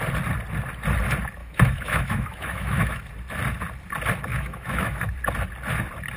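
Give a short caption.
Water splashing and slapping against the fiberglass hull of a Sunfish sailing dinghy under sail through a light chop, in irregular slaps over a steady wash, with wind buffeting the microphone.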